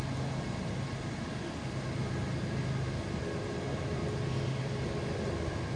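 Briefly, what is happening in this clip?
A steady engine hum with a low drone and a few steady higher tones above it.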